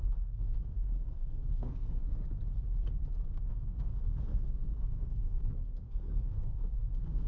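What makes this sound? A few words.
car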